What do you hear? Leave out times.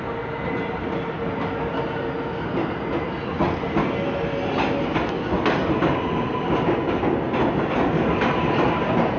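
New York City subway 7 train pulling into the station.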